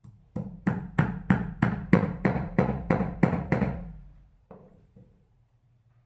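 Hammer striking a modified concrete nail used as a punch, piercing a hole in the flattened end of a chainmail ring on a steel block: about a dozen quick, evenly spaced taps, roughly three a second, each with a short ring, then two lighter taps.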